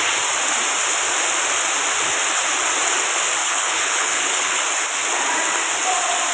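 Heavy rain pouring down onto a concrete roof and brick walls, a steady, even hiss of falling water with runoff streaming off the roof edge.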